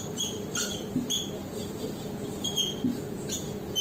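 Dry-erase marker squeaking and scratching on a whiteboard while words are written: a faint string of short, high squeaks at irregular intervals, several a second at times.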